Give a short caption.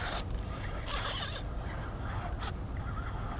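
Spinning reel cranked in quick spurts, its gears whirring in several short bursts as a topwater lure is retrieved fast across the surface.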